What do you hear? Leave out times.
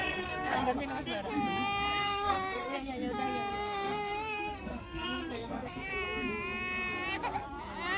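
Several high, wavering voices overlapping without a break, their pitch gliding up and down.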